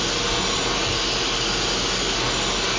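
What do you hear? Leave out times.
A 1995 Haas VF-3 CNC mill's spindle drives a fluted cutter down into a deep hole in a metal block, cutting steadily. Over it runs the continuous hiss of a mist coolant spray aimed at the cut.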